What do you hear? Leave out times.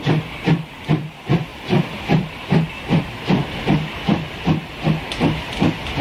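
German 2-10-0 freight steam locomotive pulling away under load.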